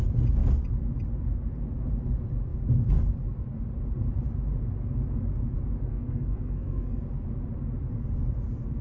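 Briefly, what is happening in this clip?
A car cruising at a steady speed, heard from inside the cabin as a steady low rumble of engine and road noise.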